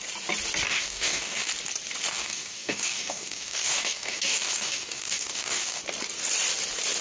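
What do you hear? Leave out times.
Footsteps crunching and rustling through dry bamboo leaf litter, in irregular bursts of crackling.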